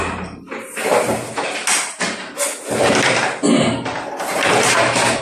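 Electrical wire pulled hand over hand and stretched out at arm's length, its plastic insulation swishing and scraping in a series of strokes about once a second.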